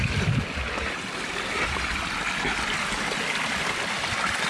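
Artesian spring water running steadily out of a small outlet and trickling down a shallow stream bed. A few low thumps near the start.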